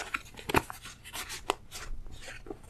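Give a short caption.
Sheet of printer paper being folded and creased by hand into a paper airplane.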